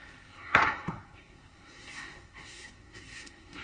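A single sharp knock about a second in, then a few faint scrapes of a spatula and spoon against a steel mixing bowl as thick chocolate-nut paste is scraped down.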